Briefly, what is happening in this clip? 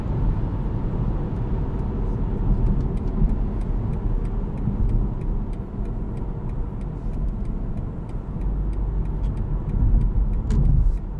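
BMW 318i (G20) driving at cruising speed: steady road and tyre noise over a low rumble from its four-cylinder turbo petrol engine.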